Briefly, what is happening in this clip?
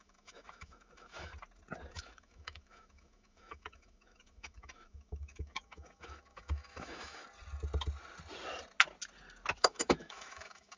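Metallic clinks and knocks of an adjustable spanner and a leather pad being fitted and shifted on an antique percussion pistol held in a bench vise, in an attempt to turn its seized barrel.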